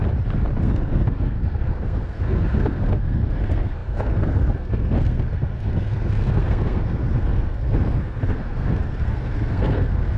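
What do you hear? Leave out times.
Steady wind buffeting the microphone of a camera on a racing bicycle moving at race speed, a loud low rumble with rushing noise above it.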